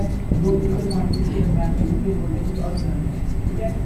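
Felt-tip marker squeaking on a whiteboard in short, irregular squeaks as words are written, over a low steady hum.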